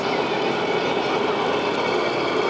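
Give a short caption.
Steady running noise of radio-controlled model trucks driving, over the hum of a busy exhibition hall.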